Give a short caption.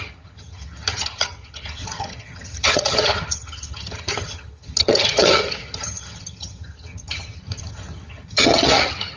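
Dog nosing and pawing a plastic UFO Pro puzzle feeder.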